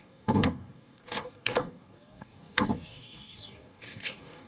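Hydraulic bottle jack being pumped by hand under a car's weight, a sharp clack with each pump stroke about once a second as the ram extends. Birds chirp in the background.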